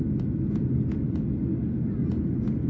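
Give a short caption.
Steady, even low roar of an airliner's jet engines and rushing airflow, heard from inside the cabin at a window seat while in flight.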